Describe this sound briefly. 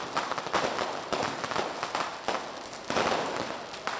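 Fireworks going off in a dense, unbroken barrage of crackling and popping.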